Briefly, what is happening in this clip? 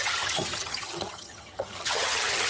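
Water poured from a bucket splashing into a paddling pool.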